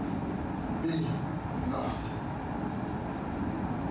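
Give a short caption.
A steady low rumbling noise with no clear pitch.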